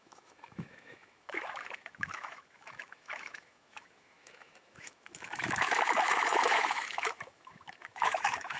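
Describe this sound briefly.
Dog wading out of a lake through shallow water, its legs splashing in irregular spells.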